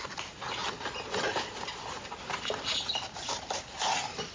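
A packet of embroidery floss being handled and opened, its packaging crinkling and rustling in small irregular crackles, a little louder about four seconds in.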